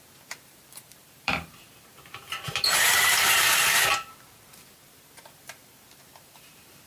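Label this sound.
cordless drill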